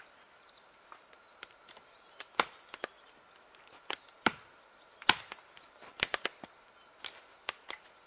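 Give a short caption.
Axe chopping firewood on a wooden block: a long run of sharp wooden knocks at an irregular pace.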